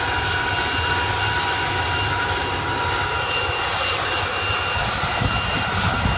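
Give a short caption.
Erickson S-64 Air-Crane helicopter running on the ground with its rotor turning.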